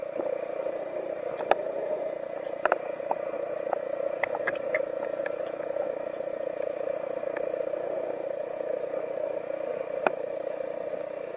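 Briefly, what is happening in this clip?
Muffled underwater sound picked up through a camera's waterproof housing: a steady dull rush, with scattered sharp clicks.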